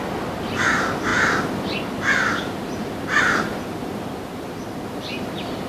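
A bird giving four short, harsh calls over about three seconds, with a few faint high chirps around them.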